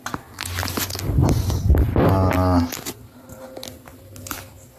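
Handling noise: scattered clicks and knocks with some rustling, the loudest knock about two seconds in, and a short muffled voice just after it. Only faint clicks follow.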